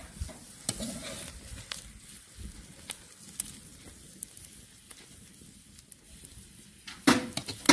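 Slotted metal spatula stirring sliced onions frying in a steel wok: light scrapes and taps against the pan over a faint sizzle, then three louder knocks near the end.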